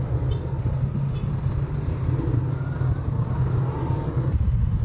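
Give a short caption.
Motorcycle engine running while riding, with wind and road noise on the on-bike microphone.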